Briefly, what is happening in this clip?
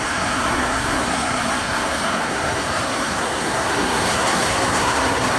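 Tineco Floor One S5 Pro cordless wet-dry vacuum mop running on max mode.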